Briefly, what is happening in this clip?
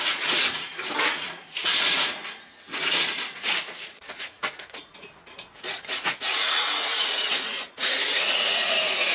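Cordless drill working on a steel door frame, first in short irregular bursts with scraping.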